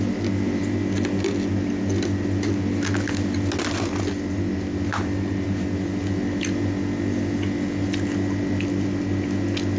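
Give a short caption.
A foil-lined plastic packet crinkling as it is handled and opened, in several short bursts with scattered clicks, over a steady low hum.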